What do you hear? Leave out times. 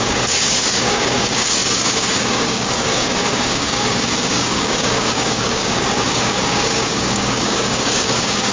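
Yarn being drawn through crocheted stitches while sewing by hand with a needle: a handful of short, soft rasps scattered through, over a faint steady hiss.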